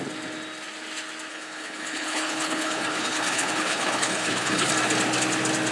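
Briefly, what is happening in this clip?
New Holland T6.175 tractor engine running steadily under load while it pulls a New Holland BB940 large square baler through hay, with the baler's machinery clattering over the engine's hum.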